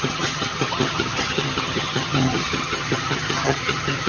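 Steady low electrical hum with a light flutter, broken by two short clicks about half a second and one and a half seconds in, and a brief voice a little after two seconds.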